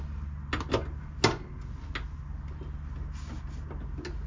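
Pliers and a screwdriver bit clinking and knocking against the steel seat base while working at a tight special-head seat bolt: about six sharp metallic clicks, the loudest about a second in, over a steady low hum.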